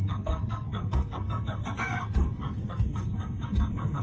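Fufu being pounded in a mortar with a long wooden pestle: heavy dull thuds about once a second, with a quick run of short, wet clucking sounds between them.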